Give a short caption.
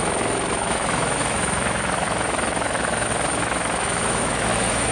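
Steady helicopter rotor sound: a continuous whirring with a fast, even rhythmic chop that holds level throughout.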